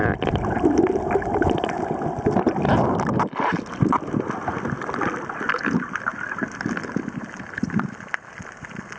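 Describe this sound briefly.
Underwater sound heard by a submerged camera.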